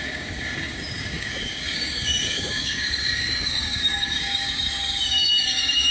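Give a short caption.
London Underground S-stock train running into the platform and braking to a stop: a steady rumble with a high whine.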